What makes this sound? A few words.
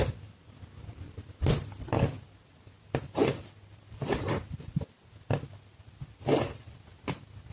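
hand stitching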